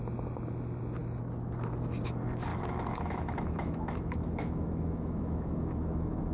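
Steady low hum of reef-aquarium equipment, with a scatter of light clicks and rustles from the camera being handled and moved between about one and a half and four and a half seconds in.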